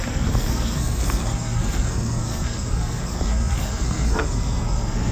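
Crickets chirping steadily over a low outdoor rumble, with a faint click about four and a half seconds in.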